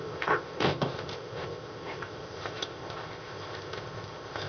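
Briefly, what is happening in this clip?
Hard plastic knocks and clunks as an egg incubator's plastic lid is lifted off and set down and its egg turner tray is handled.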